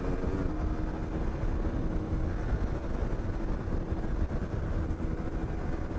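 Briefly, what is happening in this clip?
Motorcycle engine running at road speed under the rider.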